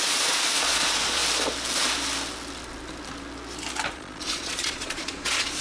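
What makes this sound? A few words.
plastic bag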